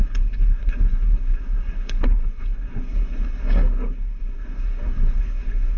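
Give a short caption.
A four-wheel drive heard from inside its cabin, driving along a rough dirt track: a steady low engine and road rumble, with knocks as it goes over bumps.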